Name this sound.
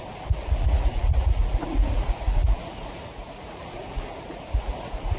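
insect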